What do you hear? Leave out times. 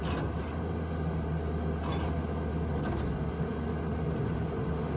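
Tata Hitachi 200 excavator's diesel engine running steadily under digging load.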